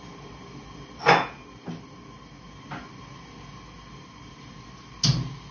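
Kitchen wall-cabinet door being opened and shut while a glass cup is taken out: a loud knock about a second in, a couple of small clicks, then a second sharp knock near the end.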